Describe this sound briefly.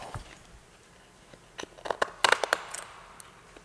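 Sheets of sandpaper being handled.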